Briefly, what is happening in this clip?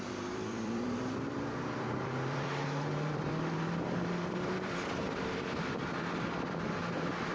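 Renault Mégane RS engine and exhaust heard from inside the cabin while driving.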